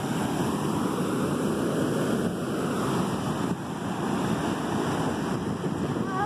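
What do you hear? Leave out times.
Ocean surf breaking and washing up the beach, with wind buffeting the microphone.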